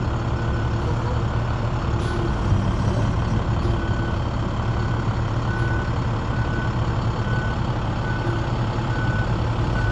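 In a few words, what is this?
box truck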